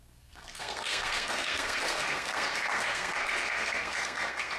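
Audience applauding, starting about half a second in and beginning to die away near the end.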